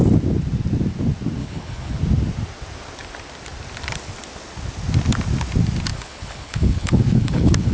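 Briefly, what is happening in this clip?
Wind buffeting the camera microphone in uneven gusts, with scattered footsteps and rustling on dry ground and leaves.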